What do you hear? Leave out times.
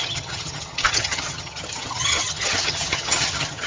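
Repeated short animal calls that rise and fall, scattered over a steady low background noise.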